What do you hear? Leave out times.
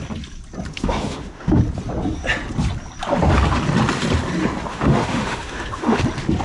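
Aluminium dinghy being worked off a mud bank at low tide as a man climbs aboard: irregular knocks and scrapes on the hull, with splashing in shallow water.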